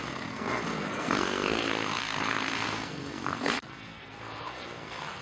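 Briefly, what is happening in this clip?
Several motocross dirt bikes racing, their engines revving up and falling back again and again as the riders accelerate, shift and brake through the corners and pass by.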